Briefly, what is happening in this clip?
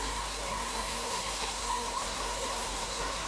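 Steady whirring machine noise with a constant hum and a low rumble underneath, typical of knitting machinery and fans running.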